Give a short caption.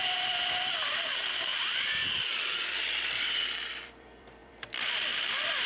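Electric drill with a twist bit widening the vent holes in a water heater thermostat's metal housing to 5/16 inch, its pitch rising and falling as the bit bites.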